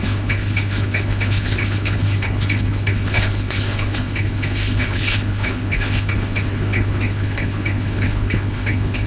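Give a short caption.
A 1970s Citizen wristwatch ticking fast and evenly while running. Its metal presentation box is handled.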